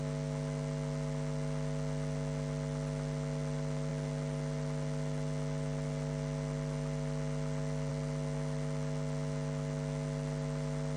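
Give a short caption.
Steady electrical hum: a set of unchanging tones over a faint hiss, with no speech or other room sound coming through.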